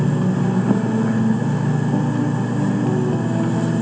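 A steady low drone: several held low tones over an even hiss, with the tones shifting now and then.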